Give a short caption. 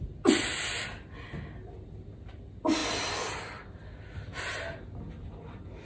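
A woman's heavy breathing from exertion.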